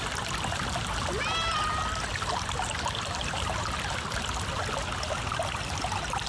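Shallow river running over a gravel and pebble bed: a steady rush and trickle of water. A short pitched call, likely from a bird, sounds once a little over a second in.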